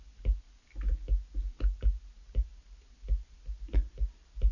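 Stylus tapping and clicking on a tablet screen during handwriting: a string of irregular light clicks with dull thuds, about three a second.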